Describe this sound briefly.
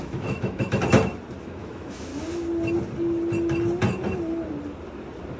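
Dishes being washed at a kitchen sink.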